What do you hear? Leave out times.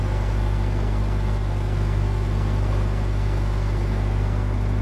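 Boart Longyear DB520 drill rig's engine running steadily, a constant low hum with no change in speed.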